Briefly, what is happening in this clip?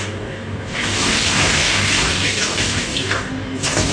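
Kitchen tap running into a metal rice-cooker pot while rice is washed in it by hand, with water splashing in the pot.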